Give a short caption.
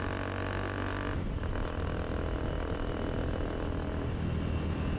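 Motorcycle engine running under way.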